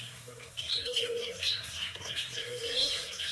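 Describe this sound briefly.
Birdsong: many small birds chirping.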